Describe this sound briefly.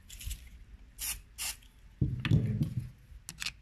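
Flat-blade screwdriver scraping and grinding in the head of a rusted screw set in the wooden stock of a Mauser K98 rifle.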